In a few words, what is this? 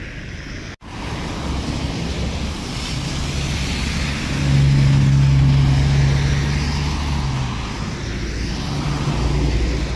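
road traffic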